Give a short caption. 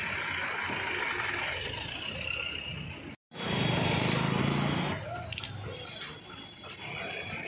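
Busy street traffic with motorbikes and auto-rickshaws running past and people chattering.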